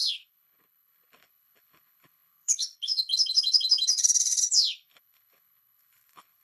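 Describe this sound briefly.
European goldfinch singing.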